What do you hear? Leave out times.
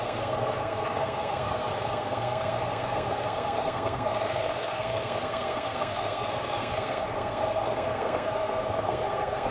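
An electric wood lathe runs steadily with a hum and whine while sandpaper held against the spinning wooden bowl gives a rushing hiss.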